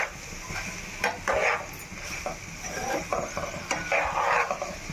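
A metal spatula stirring boiled eggs and fried onions in a metal frying pan, scraping and giving several sharp clinks against the pan, over a light sizzle of frying.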